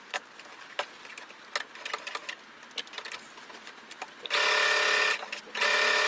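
Brother electric sewing machine stitching a seam in two short runs, the first about four and a half seconds in and the second, after a brief stop, carrying on to near the end. Before the sewing starts there are a few light clicks.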